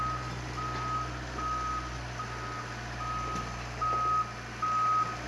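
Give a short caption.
Doosan excavator's diesel engine running while its bucket breaks and shifts brick and concrete rubble.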